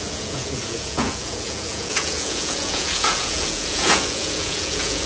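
Masala-coated pomfret shallow-frying in hot oil in a flat pan, a steady sizzle that grows louder about two seconds in. A few short clicks break through, and a sharp, louder burst of sizzle comes near the end.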